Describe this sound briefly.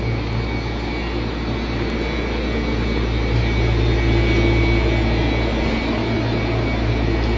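Stationary Nishitetsu electric train humming at the platform with its doors open: the steady low drone of its onboard equipment.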